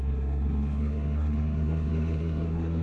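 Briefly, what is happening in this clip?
Kawasaki ZX-6R inline-four engine running under way, its pitch rising as it pulls.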